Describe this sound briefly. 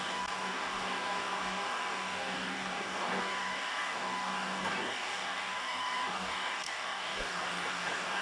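A 3D printer running.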